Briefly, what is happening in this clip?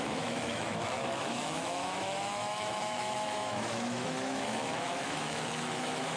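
Many demolition derby car engines revving together in a dense, continuous mix, their pitches rising and falling over one another as the cars accelerate and back up.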